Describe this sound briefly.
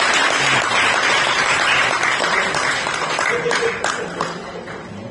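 Audience applauding.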